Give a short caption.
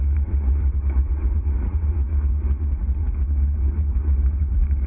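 Steady rumble of wind buffeting the microphone of a camera on a moving bicycle, mixed with road and tyre noise.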